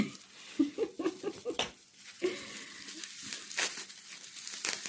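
Clear plastic bag and bubble-wrap packaging crinkling and rustling as it is handled, with a few sharper crackles.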